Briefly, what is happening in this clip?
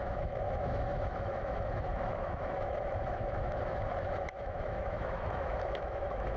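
Electric bike motor whining steadily under way, with wind and road rumble on the microphone.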